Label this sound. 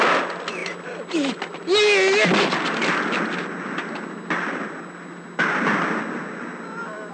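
gunfire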